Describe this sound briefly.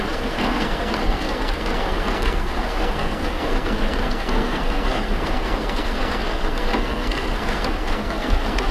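Steady rain pouring, an even rushing hiss with a low rumble beneath it.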